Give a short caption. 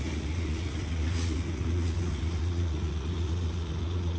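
Small box truck's engine idling with a steady low hum.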